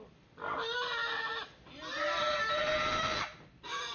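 A pig squealing loudly in three long cries as it is held and hauled up by several men, a distress squeal at being restrained.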